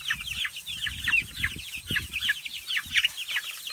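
A flock of young chicks peeping continuously, many short downward-sliding chirps overlapping. Low rumbling thumps run underneath for the first two and a half seconds and come once more about three seconds in.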